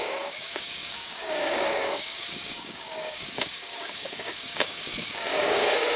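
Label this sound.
hiss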